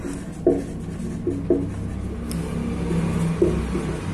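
Marker pen writing on paper: a series of short, separate strokes as words are written out.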